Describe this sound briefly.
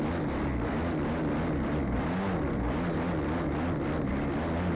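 Propeller engine of an aerobatic plane running steadily in flight, its pitch wavering slightly, with air rushing over the wing-mounted camera.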